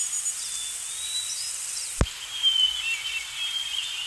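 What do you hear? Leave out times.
Outdoor nature ambience.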